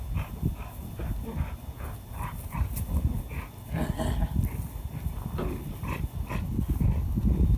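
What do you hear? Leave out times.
A dog panting in quick, even breaths, over dry grass rustling and scuffing as a person drags along the ground tugging a rope with a puppy.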